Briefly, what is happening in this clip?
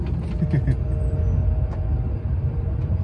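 Steady low rumble of a moving train heard inside the carriage, with a few faint knocks.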